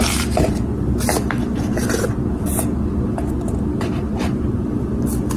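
Stiff cardstock oracle cards sliding out of a cardboard deck box and rubbing against each other in the hands: scattered soft scrapes and light taps over a steady low hum.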